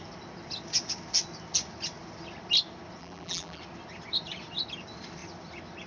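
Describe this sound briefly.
A colony of budgerigars chirping and chattering: short, high calls coming in irregular clusters, over a steady low hum.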